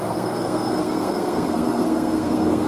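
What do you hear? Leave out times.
Heavy diesel truck engines pulling under load up an incline.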